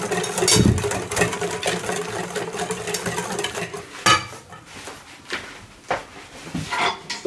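Wire balloon whisk beating cake batter in a glass bowl: a fast run of clicks and scrapes against the bowl. About four seconds in there is a single sharp knock, then only a few scattered clicks.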